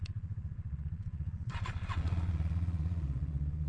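Snowmobile engine running under way, its note stepping up in pitch and loudness a little after two seconds in as the throttle opens. A few short sharp clatters come just before the rise.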